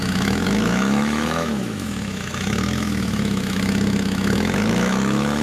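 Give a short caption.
Modified off-road 4x4's engine revving in bursts as it climbs a steep slope.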